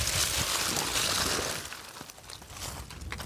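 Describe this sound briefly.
Dry plant stems crackling and snapping as a dead plant is pulled up and bundled by hand.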